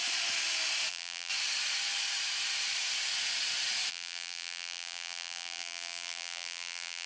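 Electric angle grinder converted into a mini chainsaw, running with its chain cutting through wood. The motor's whine dips in pitch twice, near the start and about six seconds in, as the chain bites harder into the wood.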